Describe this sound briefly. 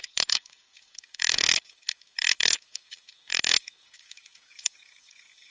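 Repeated short bursts of rustling and scraping, about a dozen spread out with pauses between them, from plastic hardware bags and particleboard desk parts being handled during flat-pack assembly.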